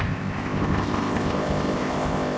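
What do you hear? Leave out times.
JCB 3DX backhoe loader's diesel engine running as the machine drives and works its loader bucket, with repeated knocks and clanks.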